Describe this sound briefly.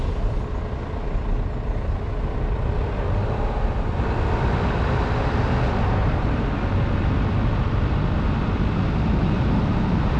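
A car being driven, with steady road and tyre noise and its engine running.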